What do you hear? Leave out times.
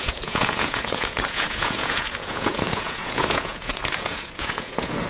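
Dyed gym chalk blocks crushed and crumbled by hand: a steady run of dry crunching and crackling, with louder cracks here and there as chunks break apart.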